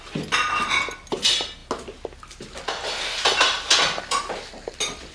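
Dishes and cutlery clinking and clattering in irregular knocks and chinks, some ringing briefly.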